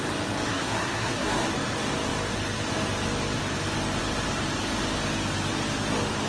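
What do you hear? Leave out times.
Copper wire granulator running steadily while it crushes scrap cable and separates copper granules from plastic: a loud, unbroken mechanical noise with a constant low hum.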